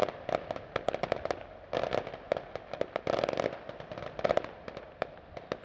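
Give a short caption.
Aerial fireworks display: a dense, rapid crackling and popping of bursting shells and stars.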